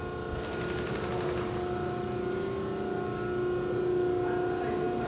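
Plastic plate making machine running: a steady mechanical hum with several held tones. A hiss with fast ticking comes in about half a second in and fades out at around two seconds.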